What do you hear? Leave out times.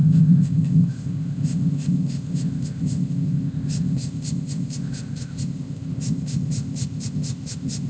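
Thick black Sharpie marker drawing short lines on paper.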